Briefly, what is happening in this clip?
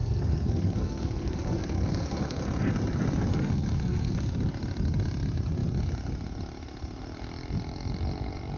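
Saito 1.25 four-stroke glow engine of an RC Midwest Citabria model plane in flight, its drone rising and falling in pitch as the plane moves across the sky. Heavy wind rumble on the microphone runs underneath.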